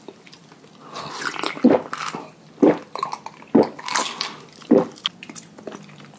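A person eating close to the microphone: chewing and mouth noises, with four louder thumps about a second apart in the middle.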